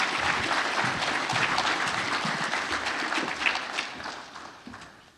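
Audience applauding, dying down near the end and cutting off suddenly.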